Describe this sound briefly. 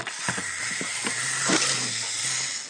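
Clockwork wind-up toy polar bear.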